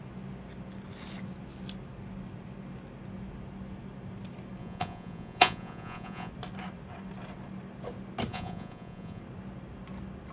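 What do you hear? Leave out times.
Small objects handled on a wooden tabletop: scattered clicks, taps and rustles as a USB charging cable and a small cardboard box are picked up and set down, with a few sharper knocks. A faint steady hum underneath.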